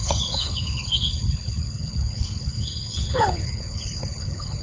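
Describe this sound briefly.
Tropical forest ambience: insects holding two steady high-pitched tones, birds chirping, and a few calls that slide down in pitch, over a constant low rumble.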